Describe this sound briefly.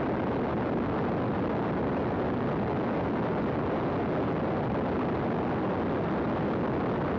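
Steady, loud wind rush on the microphone in flight, mixed with the even drone of a Zlin Z-326 Trener Master's six-cylinder Walter Minor engine.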